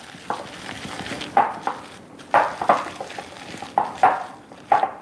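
Sticky cauliflower pasta dough being mixed and mashed in a glass bowl as flaxseed meal is worked in to dry it: soft stirring with about seven short knocks against the glass.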